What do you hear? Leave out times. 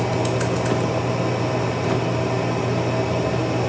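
Steady low hum.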